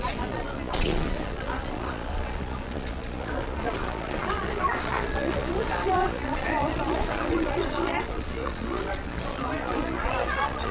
walking from West to East along the stalls, starting at the fountain up to beginning of Oststr, ; fewer stalls, fewer shoppers than other wise, every one waiting patiently in queues, chatting along…
i'm placing this recording here for a bit of audio comparison... even though my stroll in April 2020 is taking place a little closer round the church; during Christmas season the green market shifts because of the Christmas Market being set up round the church.